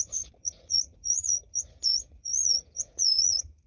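Squirrel call made by sucking air across a folded lemongrass leaf with its two ridges overlapped: a rapid string of about a dozen high, wavering squeaks.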